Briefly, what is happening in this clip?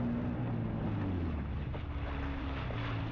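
Yamaha SHO jet ski engine running.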